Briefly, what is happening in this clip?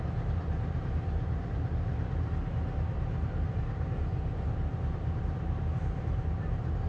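Diesel locomotive engine running steadily at idle, a deep even rumble with a thin steady whine above it.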